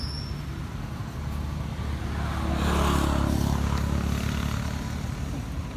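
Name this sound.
motor vehicle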